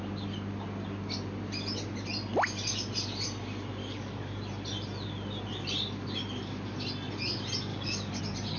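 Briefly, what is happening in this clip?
Many small caged birds chirping busily, their short calls overlapping continuously, over a steady low hum.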